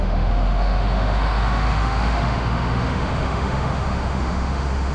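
Road traffic with a heavy vehicle's engine rumbling close by. A rush of traffic noise swells over the first two or three seconds, then eases.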